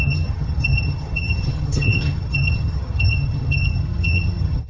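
Handheld infrared thermometer beeping in short high chirps, about two a second, while it takes temperature readings; the beeps stop near the end. A steady low rumble runs underneath and is the loudest sound.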